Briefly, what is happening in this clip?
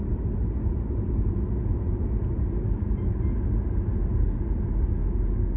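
Steady rumble of an airliner's jet engines and rushing airflow heard inside the passenger cabin during the climb after takeoff, with a faint steady hum on top.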